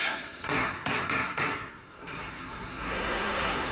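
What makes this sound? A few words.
hammer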